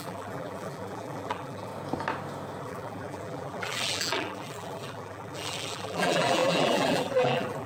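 Kitchen handling sounds: a knife and toasted burger buns on a stone countertop, with a few light clicks, a sharp clink of metal about four seconds in, and a louder stretch of scraping and rustling near the end.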